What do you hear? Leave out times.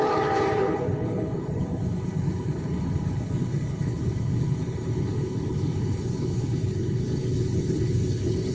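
Norfolk Southern diesel locomotive sounding its air horn in the grade-crossing pattern of long, long, short, long, the signal for an approaching road crossing. Between the blasts the locomotive's engine and the train run with a steady rumble that grows louder as it draws near.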